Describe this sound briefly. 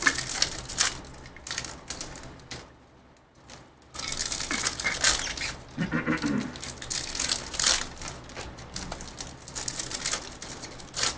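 Foil trading-card pack wrappers crinkling and tearing as packs are ripped open, with the cards rustling as they are handled and set down. The sound comes as a series of short, sharp rustles.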